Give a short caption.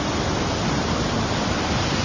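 Lift-irrigation pump house outlets discharging, with a steady, loud rush of water pouring from a long row of big delivery pipes and churning into the channel below.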